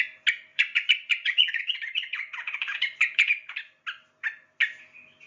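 Yellow-vented bulbul singing a fast, bubbly run of chattering notes, breaking into a few spaced notes near the end.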